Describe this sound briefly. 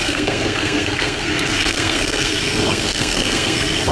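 Gravel bike tyres crunching over loose stones on a gravel climb, with the frame and parts rattling and clicking over the bumps, and some wind on the microphone.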